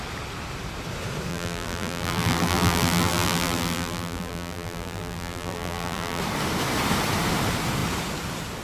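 Ocean surf: waves breaking and washing in, swelling twice and fading out near the end.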